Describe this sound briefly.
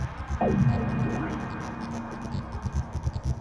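Background soundtrack of a low humming, throbbing drone with fast low pulses.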